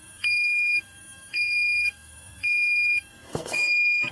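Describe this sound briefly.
Yellow Jacket AccuProbe heated-sensor refrigerant leak detector alarming.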